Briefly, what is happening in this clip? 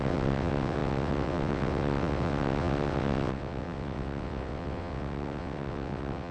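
Steady rushing noise of heavy breaking surf.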